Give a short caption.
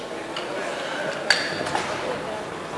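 Murmur of voices in a large hall.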